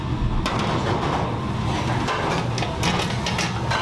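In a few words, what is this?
cooking pot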